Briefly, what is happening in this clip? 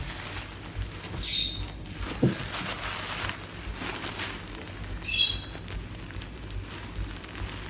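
Soft rustling of a cloth and a silicone baby doll being handled.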